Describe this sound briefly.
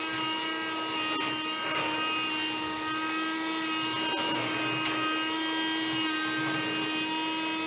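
Miniature Henry desktop vacuum cleaner's small electric motor running with a steady, unchanging whine as its hose nozzle sucks up pencil shavings from a desk.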